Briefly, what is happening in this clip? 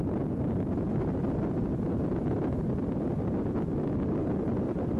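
Wind blasting across the microphone on a boat running at speed, mixed with the steady, unbroken drone of motorboats and rushing water.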